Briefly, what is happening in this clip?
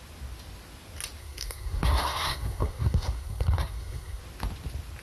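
A chinchilla biting and chewing a banana yogurt treat, faint.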